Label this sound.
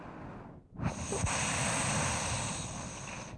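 snoring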